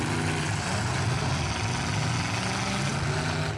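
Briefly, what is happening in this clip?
Demolition derby cars' engines running and revving, with voices over them.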